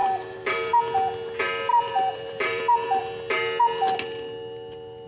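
A clock ticking about once a second, each tick a sharp click followed by a short two-note metallic ring. The ticks stop about four seconds in and the ringing fades away.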